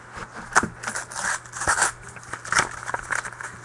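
Cardboard trading-card box being torn open by hand: irregular tearing and rustling with sharp clicks and taps.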